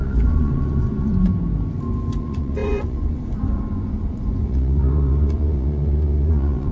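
Road noise of a moving car, a steady low rumble of engine and tyres, with a brief car horn toot about two and a half seconds in.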